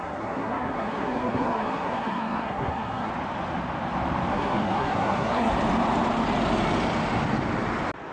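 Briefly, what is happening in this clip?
Road traffic noise: vehicles running and passing with a steady engine hum, changing abruptly a few times where separate shots are joined.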